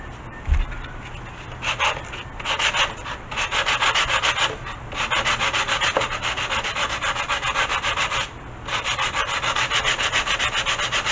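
Hand sanding a wooden model-glider fuselage with a sanding block, rounding off its edges: quick back-and-forth rasping strokes, in runs broken by two short pauses.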